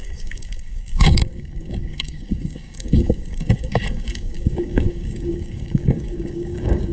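Band-powered speargun fired underwater, a single sharp crack about one and a half seconds in. Scattered knocks and clicks follow, with a steady low hum from about halfway through.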